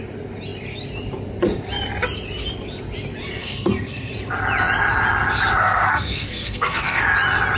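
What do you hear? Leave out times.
Laughing kookaburras calling in short bursts of rapid chattering notes.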